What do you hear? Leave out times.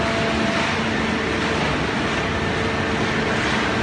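Automatic horizontal hydraulic waste-paper baler running.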